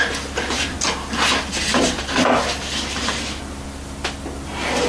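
A cardboard template being pressed and shifted against a plywood ceiling: scattered rubs and light knocks, the loudest about two and a half seconds in.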